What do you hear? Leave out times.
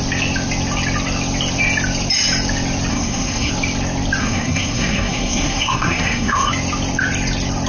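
Aquarium air bubbler: a stream of air bubbles rising and breaking at the water surface, giving scattered small plops and gurgles.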